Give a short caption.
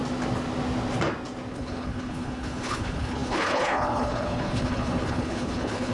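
Aluminium foil crinkling.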